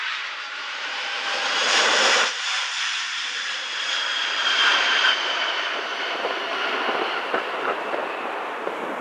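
McDonnell Douglas MD-11 freighter's three jet engines passing low overhead on final approach: a steady jet roar with a whine that slowly falls in pitch, loudest about one and a half seconds in and again about four and a half seconds in.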